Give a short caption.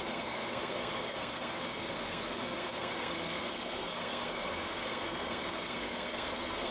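Steady night-time outdoor background: a constant hiss with thin, high, steady tones, and no thunder from the distant lightning.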